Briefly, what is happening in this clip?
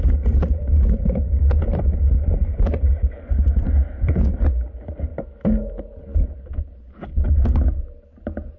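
Mountain bike descending a rough dirt and rock trail: wind buffeting the microphone over the tyre noise, with frequent rattles and knocks from the bike over bumps.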